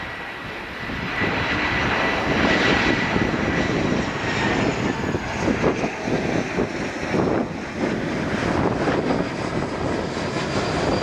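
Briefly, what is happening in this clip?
Airbus A321's twin CFM56-5B turbofan engines on low final approach passing overhead.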